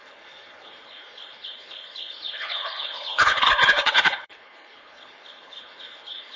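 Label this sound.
wild turkey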